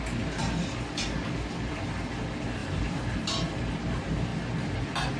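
Onions frying in olive oil in a pan, a steady sizzle, broken four times by short sharp clinks of cookware, the loudest a little past halfway.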